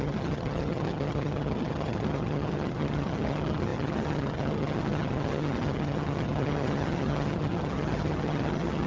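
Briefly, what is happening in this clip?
Onboard sound of a radio-controlled propeller plane in high-speed flight: a steady rush of wind over the camera's microphone mixed with the propeller and motor drone.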